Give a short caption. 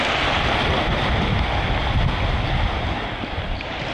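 Small sea waves washing steadily over rocks and pebbles at the shoreline, with wind buffeting the microphone in low rumbles.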